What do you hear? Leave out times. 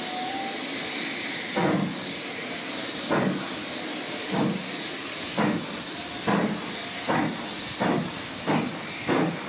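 GWR 'Hall' class steam locomotive 6960 Raveningham Hall with a steady steam hiss.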